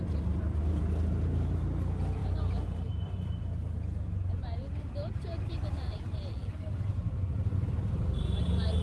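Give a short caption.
Auto-rickshaw riding through street traffic: a loud, steady low engine and road rumble heard from inside the cabin.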